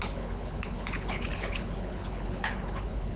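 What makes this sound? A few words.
pepper mill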